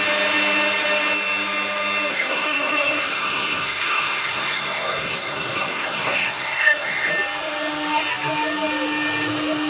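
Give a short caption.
CNC router spindle running with a steady whine while a ball-nose end mill cuts finishing passes into glued-up softwood stock. Tones that rise and fall recur throughout, and the cutting noise swells a few times.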